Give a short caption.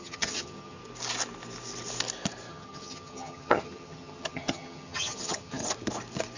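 Trading cards and plastic card holders being handled on a table: short rustles and sliding, with a scattering of light plastic clicks and taps.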